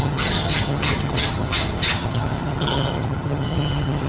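A butcher's knife being honed on a sharpening steel: quick metal-on-metal scraping strokes, about four or five a second, that stop about two seconds in. A few short metallic clinks follow, over a steady low hum.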